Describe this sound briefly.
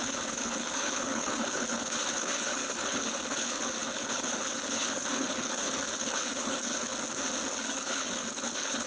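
Stick-welding arc of an ESAB 7018 low-hydrogen electrode (3.2 mm) crackling and sizzling steadily on the first pass, with the arc held somewhat too long by the welder's own account.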